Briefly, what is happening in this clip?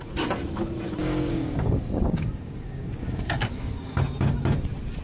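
Hand work on a van's sheet-metal body: scattered clicks and knocks.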